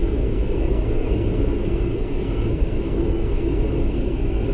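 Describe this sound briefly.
Lint 41 diesel railcar running along the line, heard from inside the driver's cab: a steady rumble with a faint constant hum throughout.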